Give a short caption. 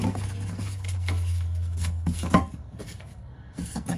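A cardboard box being handled: flaps rustling and the box knocking and bumping several times as it is lifted and tipped.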